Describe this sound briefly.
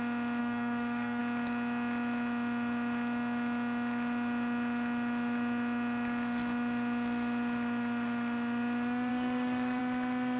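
The Teksumo's electric motor and propeller running steadily, heard over the FPV link's audio as a buzzing hum with many overtones.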